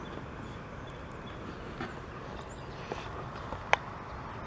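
Light knocks and rustles of handling in a kayak over a steady outdoor hiss, with one sharp click about four seconds in.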